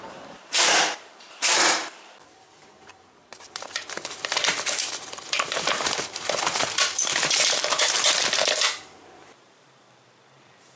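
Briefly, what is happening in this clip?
Blowgun shots from a homemade 15 mm steel-and-PVC blowgun.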